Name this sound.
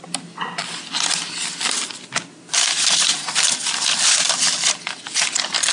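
rustling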